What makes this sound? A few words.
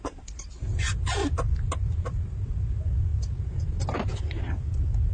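handling noise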